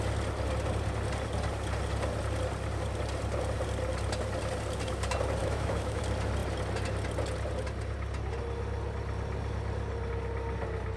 [Hi-MD-recorder Sony MZ-NH900, Beyerdynamic MCE 82]